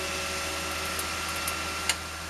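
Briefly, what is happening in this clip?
Caterpillar long-reach tracked excavator running steadily, its engine hum carrying steady whining tones, with scattered knocks as the bucket works mud and debris in shallow water.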